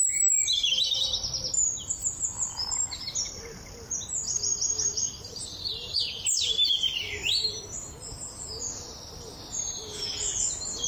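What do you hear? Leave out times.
Songbirds singing, several songs overlapping in quick trills and chirps.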